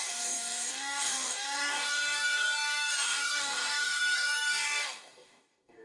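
Dremel rotary tool with a cutoff disc cutting a small metal piece held in a jig: a high, steady motor whine that dips in pitch several times under load, then stops about four and a half seconds in, winding down quickly.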